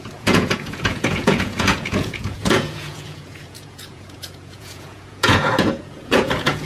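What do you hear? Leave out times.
Screwdriver driving motherboard screws into the steel chassis of a Dell Optiplex small-form-factor PC: irregular clusters of small metal clicks, scrapes and clatter with short pauses between them.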